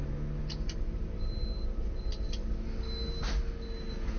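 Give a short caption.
City bus engine running at a stop, heard from the driver's cab, with scattered clicks and a few short high beeps as the door controls are worked.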